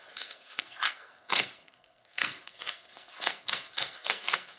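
Perforated tear strip being ripped off a cardboard mailer in a series of short, sharp rips that come faster in the second half.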